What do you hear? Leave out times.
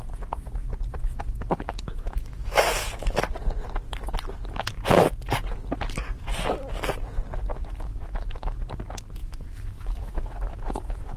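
Close-miked eating of cream puffs: irregular biting, chewing and lip-smacking sounds.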